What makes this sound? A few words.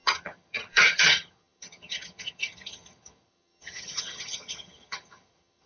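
deep frying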